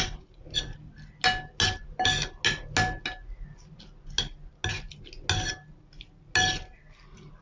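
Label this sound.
spoon and bowl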